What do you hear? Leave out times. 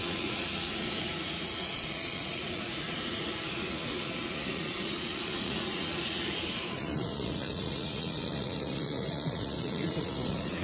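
Gas torch flame hissing steadily as it heats an aluminum bar up to forging heat.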